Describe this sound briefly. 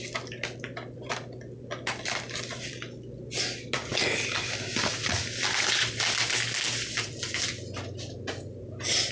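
A padded mailer envelope being handled and opened.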